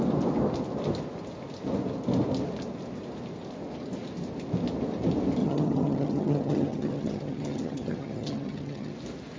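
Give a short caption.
Thunder rolling over steady rain.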